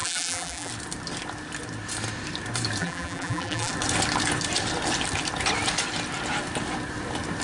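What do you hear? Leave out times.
Silicone spatula stirring sweet potato starch batter in a stainless steel saucepan.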